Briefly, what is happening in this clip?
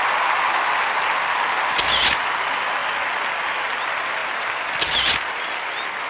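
A room full of people applauding, the clapping slowly dying down.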